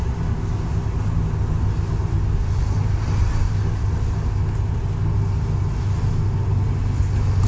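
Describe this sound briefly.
Bus diesel engine running and the body rattling, heard from inside the lower deck while riding in traffic.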